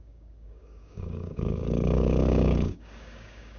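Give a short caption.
An American Staffordshire Terrier/pit bull snoring close to the microphone.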